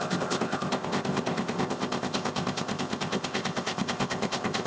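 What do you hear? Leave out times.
Brother PE800 single-needle embroidery machine stitching out a design: a fast, even needle clatter over a motor whine.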